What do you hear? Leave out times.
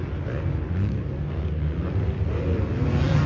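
Several motocross bikes racing on a dirt track, their engines revving up and down in pitch as the riders work through turns and jumps.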